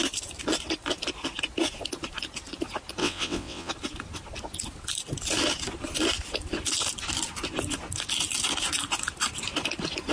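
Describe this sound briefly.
Close-miked crunching and chewing of a fried, crumb-coated cheese stick.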